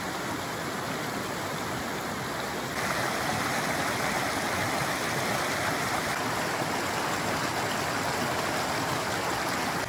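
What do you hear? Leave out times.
A small rocky stream running over stones and little cascades: a steady rush of water.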